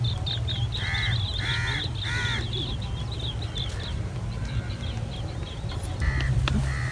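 A crow cawing three times in quick succession about half a second in and twice more near the end, over rapid high chirping of small birds that fades out about halfway through.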